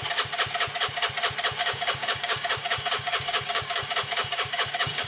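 Gilera DNA 125's four-stroke single-cylinder engine, just started and idling steadily with an even, rapid beat. It is running on fuel fed straight into the carburettor from a bottle, bypassing a fuel pump suspected to be faulty.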